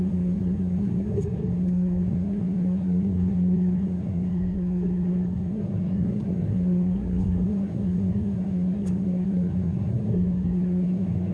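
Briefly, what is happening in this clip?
Fishing boat's engine running steadily: an even, unchanging low drone, with a few faint ticks.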